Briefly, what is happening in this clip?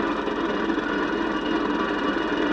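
Film projector running with a steady whirr and a fast, even clatter from its mechanism. The sound stays level throughout.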